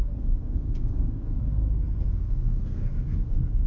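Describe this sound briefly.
Steady low in-cabin rumble of a 2022 Proton Iriz 1.6-litre petrol car with a CVT being driven: engine and road noise, with a few faint ticks.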